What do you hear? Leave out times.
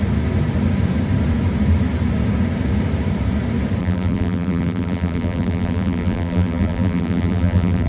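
Car driving along a road.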